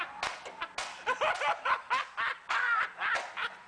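High-pitched laughter with sharp clicks in between.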